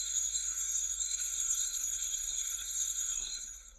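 Altar bells marking the elevation of the consecrated host: a cluster of small bells ringing steadily with a bright, high sound for about three and a half seconds, then dying away near the end.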